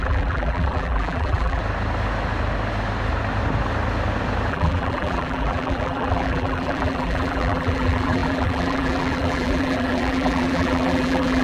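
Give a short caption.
International 7288 2+2 tractor's turbocharged six-cylinder diesel running steadily under load while pulling a plow.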